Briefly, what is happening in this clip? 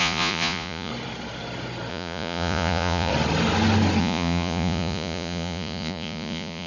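Passing road traffic.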